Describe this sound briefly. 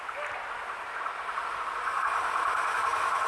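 Deutsche Bahn ICE high-speed electric train approaching on the line.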